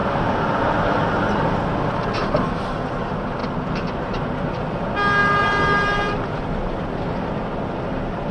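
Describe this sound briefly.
Steady road and engine noise from a truck driving at freeway speed.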